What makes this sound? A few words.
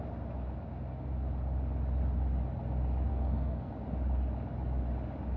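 boat engine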